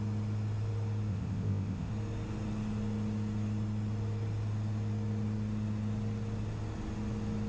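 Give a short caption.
The BAe Jetstream 32's twin Garrett TPE331 turboprop engines and propellers running steadily in flight, heard from inside the cockpit as a loud, deep hum over a hiss of airflow.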